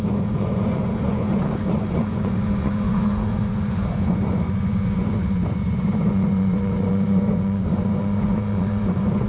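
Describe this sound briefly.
Yamaha MT-09's three-cylinder engine pulling away.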